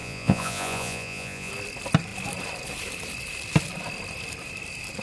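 Knife spreading jam on a bread slice, with three sharp clicks about a second and a half apart over a steady high-pitched whine and hiss.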